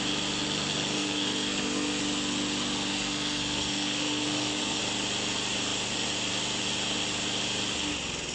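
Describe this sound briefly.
Petrol engine of a remote-controlled tracked slope mower running steadily, its pitch shifting a few times.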